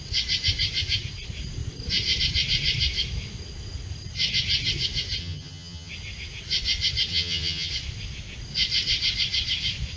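Night-calling insects chirping in rapidly pulsed bursts, each about a second long, five times at roughly two-second intervals.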